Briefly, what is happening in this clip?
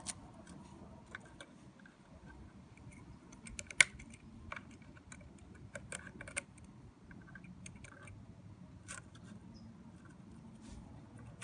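Irregular light clicks and rattles of small toy parts handled by hand: a First Gear diecast rear-loader garbage truck model with its miniature cart and crate being loaded and tipped.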